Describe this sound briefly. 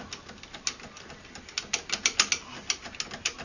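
Irregular bursts of sharp metallic clicks and scrapes as hand tools bite and slip against the spacer on a Datsun 311 Roadster's front wheel spindle.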